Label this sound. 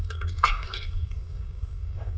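fish splashing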